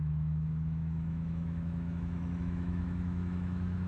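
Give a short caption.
A 1986 BMW 535i's 3.4-litre straight-six heard from inside the cabin while driving, through a Supersprint cat-back exhaust with the resonator deleted. The revs climb and drop sharply at each gear change, several times over.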